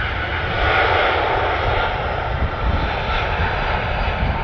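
ABX Air Boeing 767 freighter's twin jet engines running as it rolls along the runway after landing: a steady jet rumble and hiss with a faint whine that slowly falls in pitch.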